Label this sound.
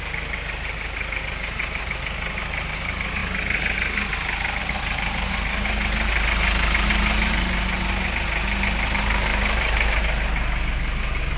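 truck engine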